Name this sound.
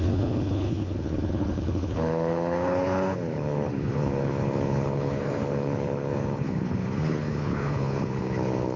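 motorcycle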